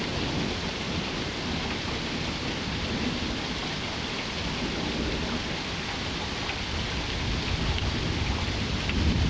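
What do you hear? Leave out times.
Steady rain falling, with low rolling thunder.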